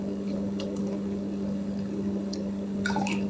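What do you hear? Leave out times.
A steady low hum, with a few faint soft ticks as a metal spoon and small plastic cup are handled over a plastic mixing bowl while acetic acid is poured into the vinegar solution.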